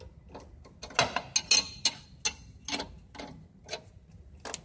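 Ratchet wrench clicking in uneven strokes while winding a coil spring compressor's threaded rods to loosen it on a car's coil spring. The clicks come thickest and loudest from about a second to two and a half seconds in.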